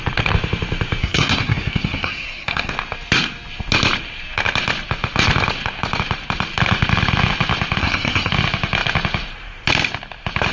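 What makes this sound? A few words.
bangs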